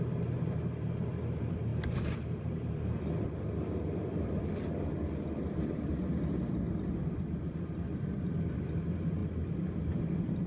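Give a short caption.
Cabin noise of an Embraer EMB 120 Brasilia twin-turboprop during landing.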